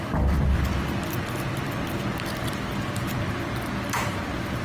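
Handling noise and soft clicks as a cat eats a tuna treat from a hand-held packet. There is a dull thump about half a second in and a sharp click near the end, over a steady low hum.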